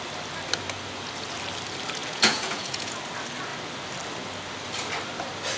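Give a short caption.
Broth poured from a steel pot into a wide pan of fried pork-skin soup: a steady splashing stream of liquid.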